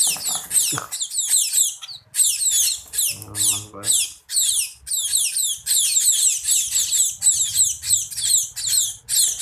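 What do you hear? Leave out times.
Munia (emprit) fledglings begging for food: a dense stream of rapid, high-pitched chirps with only brief breaks, the calls of hungry chicks waiting to be hand-fed.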